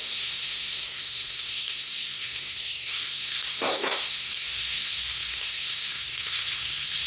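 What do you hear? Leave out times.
Sliced red onions sizzling steadily in hot olive oil in a stainless steel pan, starting the moment they go in. A spatula stirs them, with light clicks and scrapes against the pan.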